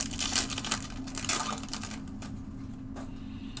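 Baseball card pack wrapper being torn open and crinkled by hand: a quick run of crackles in the first couple of seconds, thinning to occasional rustles.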